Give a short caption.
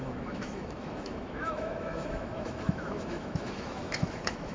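Referee's whistle.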